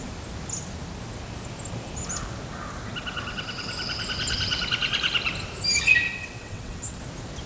Excerpt from overnight recording. Microphones attached to a tree facing a wildlife pond in a remote forested area. The pond is surrounded by pine trees and the constant sound of wind in the trees. The night was also cold and relatively quiet and the recording setup was not ideal for a quiet soundscape. Never-the-less, this excerpt captures the pre-dawn soundscape at about 5 am, with pileated woodpecker calls and woodpecker drumming, crows and other birds not yet identified.
Arkansas, United States of America, 8 March 2020, 05:00